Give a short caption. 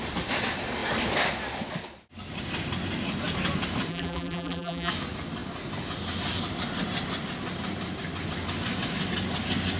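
Train running at speed, with wheel and rail noise, wind, and the low hum of the WDG3A's ALCo 16-cylinder diesel working hard as it accelerates.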